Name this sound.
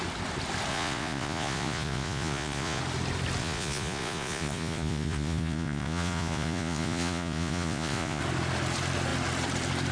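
jet ski engine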